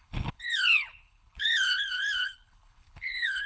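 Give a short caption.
Elk cows and calves mewing.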